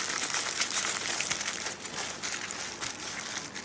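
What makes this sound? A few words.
aluminium foil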